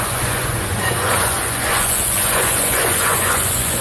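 A thick curry sizzling steadily in a metal pot while a spoon stirs through it, with soft scraping strokes and a sharp clink of the spoon against the pot near the end.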